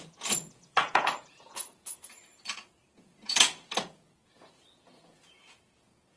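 Bolt of a Weatherby Vanguard .257 Weatherby Magnum bolt-action rifle being worked by hand, metal on metal. A quick run of clicks and clacks with a brief metallic ring comes in the first couple of seconds, and two louder clacks follow about three and a half to four seconds in.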